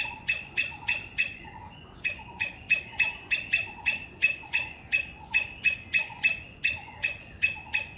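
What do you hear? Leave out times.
Three-striped palm squirrel calling.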